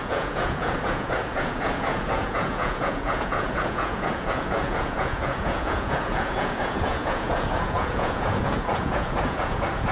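Narrow-gauge steam train under way, heard from an open passenger coach: a steady rapid beat of about four strokes a second, with hissing steam and the rattle of the cars.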